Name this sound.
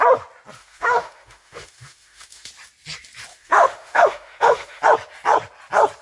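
dog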